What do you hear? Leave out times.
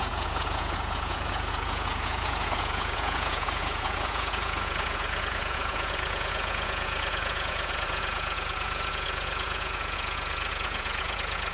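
Powertrac Euro 47 tractor's diesel engine running steadily while driving a rotary puddler through flooded paddy mud.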